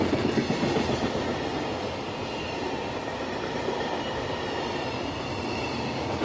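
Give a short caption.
Container freight train rolling past at close range, its wagon wheels clattering over the rail joints in a steady run of clickety-clack.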